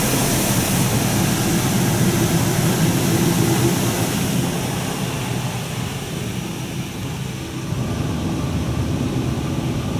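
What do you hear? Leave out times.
A NuStar soft-touch in-bay automatic car wash working over the car, heard from inside the cabin: a loud, steady rush of water spray and machinery with many small taps of water striking the body and glass.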